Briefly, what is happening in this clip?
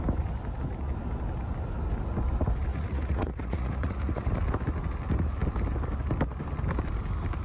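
Road rumble and wind buffeting the microphone from inside a moving car, steady and heavy in the low end, with scattered small knocks.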